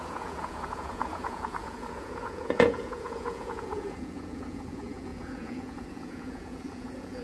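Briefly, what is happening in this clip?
Water boiling hard under a plate of fish in a steaming pan.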